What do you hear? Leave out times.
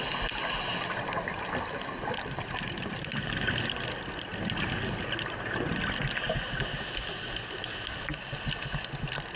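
Underwater sound heard through a camera housing.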